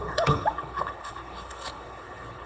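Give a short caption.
A few sharp knocks and bumps on a tabletop.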